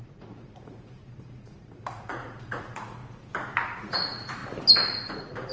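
Table tennis rally: the ball clicks sharply off paddles and table in quick succession, about four hits a second, starting about two seconds in. Brief high squeaks come in near the end.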